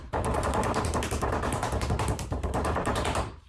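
Fingertips drumming rapidly on a thick block of soft clay on a wooden board, a quick run of dull taps that stops shortly before the end. This is the clay being beaten out flat into a rough square before it is rolled into a slab.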